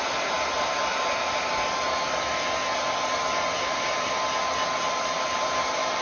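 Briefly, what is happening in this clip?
Hand-held hair dryer blowing on its fan setting with no heat: a steady rush of air with a faint constant whine.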